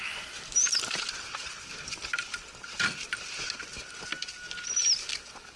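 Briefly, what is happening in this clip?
Hunting dogs squealing and whining excitedly in their plywood kennel boxes.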